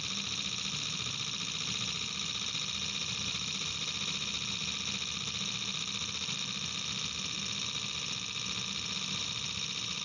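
Small homemade brass Stirling engine, fired by an alcohol lamp, running steadily: a fast, even mechanical clatter from its pistons, crank linkage and flywheel. It is running smoothly, a binding point in its mechanism having been found and freed.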